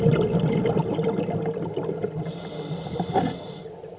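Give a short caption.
A scuba diver breathing through a regulator underwater.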